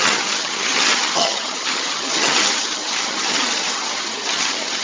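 Inflatable Godzilla costume rustling, with a few soft thumps as a child tumbles through a cartwheel.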